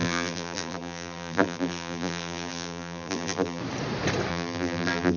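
Scattered knocks, clicks and rustling from handling a small sailing dinghy's mast, sail and rigging, over a steady background wash.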